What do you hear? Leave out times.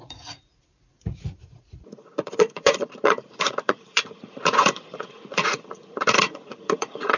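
Kitchen knife slicing ginger on a plastic cutting board.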